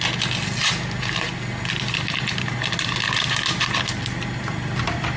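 A small paper vanilla sachet being torn open and crinkled, its powder shaken out into a mixing bowl. It gives a scatter of short, sharp crackles, most about half a second in and again midway.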